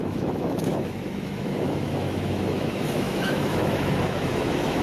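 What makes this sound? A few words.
wind noise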